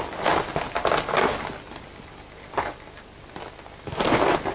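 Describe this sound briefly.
Cardboard cereal box handled and turned over in the hands.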